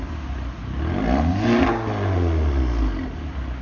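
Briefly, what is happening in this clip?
Audi TT 45 TFSI's turbocharged 2.0-litre four-cylinder free-revved repeatedly through an Fi Exhaust valved catback with catless downpipe: about ten blips, each rising and falling in pitch.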